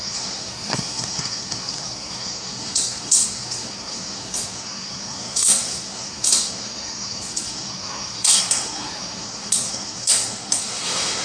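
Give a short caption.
Kittens at play.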